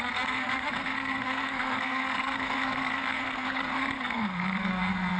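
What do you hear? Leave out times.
The 30cc two-stroke petrol engine of an RC racing catamaran with a tuned pipe, heard on board right beside the engine, running hard at high revs.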